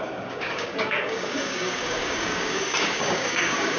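Cue tip striking a carom billiard ball with one sharp click, followed about half a second later by a fainter click as the balls meet. A steady high-pitched whine runs underneath.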